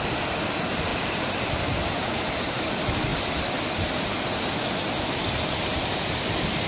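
Steady rushing of YiYuan 1 HP two-impeller paddle wheel aerators churning a shrimp pond into white foam, with a low, uneven rumble underneath.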